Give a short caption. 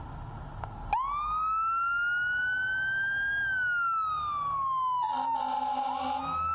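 Fire engine's diesel engine running steadily as the truck pulls out.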